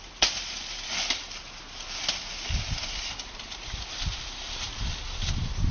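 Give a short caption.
Hoe chopping into soil and dry maize stalks.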